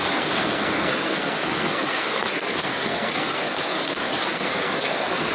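Shallow floodwater rushing and splashing over the ground: a steady hiss with scattered small splashes and drips, and one sharper tick about two and a half seconds in.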